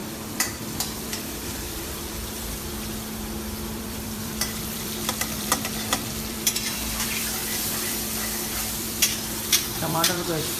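Chopped onions and tomatoes frying in oil in a black wok, sizzling steadily while a spatula stirs them, with sharp clicks now and then as it strikes the pan. A steady low hum runs underneath.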